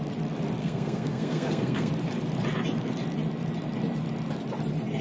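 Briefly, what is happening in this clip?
Scania P360 dump truck driving on a dirt road, heard from inside the cab.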